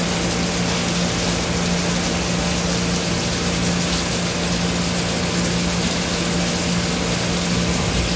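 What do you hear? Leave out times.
Doosan Puma MX1600ST CNC mill-turn lathe running its main spindle at a steady speed while coolant sprays across the chuck inside the machine enclosure: a constant hum under an even hiss of spray.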